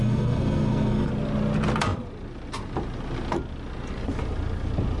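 Clothes dryer running with a steady hum that cuts off about two seconds in as its door is pulled open mid-cycle, with a sharp click of the door latch. A few knocks and clicks follow as the door is handled and the drum is looked into.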